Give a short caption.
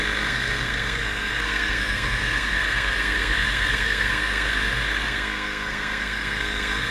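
Paramotor engine and propeller running steadily in flight, heard close up from the pilot's harness: a constant drone with a high, steady tone over it.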